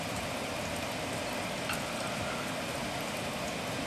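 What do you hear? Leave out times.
Meat frying in a pan on the stovetop: a steady sizzle over the even drone of the range hood fan, with a few light clicks of tongs.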